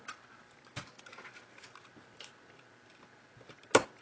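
Small screwdriver prying at the plastic cover of a Lutron Maestro dimmer switch: a few faint, scattered clicks and scrapes, then one sharp click near the end.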